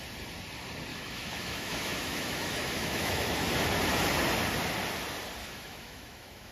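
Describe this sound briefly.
Black Sea surf breaking on a sandy beach and washing up the shore in foam, in two swells.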